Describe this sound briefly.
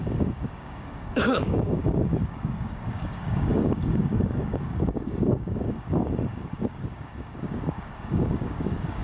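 Outdoor cricket-ground ambience.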